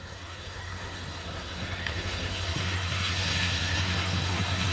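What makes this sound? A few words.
locomotive engine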